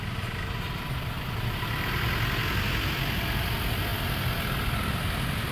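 Truck engine running steadily at low revs, a low hum with some hiss, as a light truck pulls slowly away.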